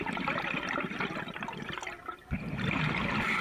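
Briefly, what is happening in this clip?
Scuba diver breathing through a regulator underwater.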